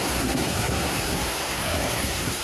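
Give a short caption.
Steady rush of water, with irregular low buffeting on the microphone.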